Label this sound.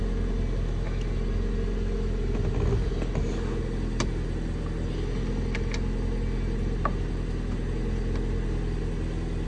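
car engine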